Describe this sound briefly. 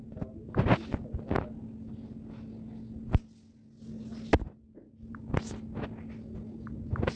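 Irregular knocks and clicks, about eight in all and unevenly spaced, over a steady low hum.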